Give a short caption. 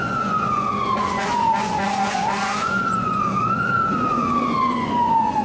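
A fire truck's siren heard from inside the cab, sweeping up quickly and sliding down slowly, over and over at uneven intervals, with the truck's engine running underneath.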